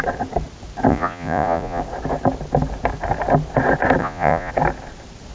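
Rapid, irregular knocks and clicks on an underwater camera's housing, densest through the middle of the stretch and thinning out near the end.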